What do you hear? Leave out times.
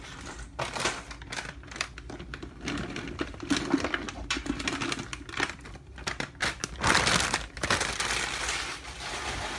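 Plastic snack packets crinkling as mixed nuts are tipped from them into a large plastic jar, the nuts falling in with many small clicks. It comes in several pours with pauses between.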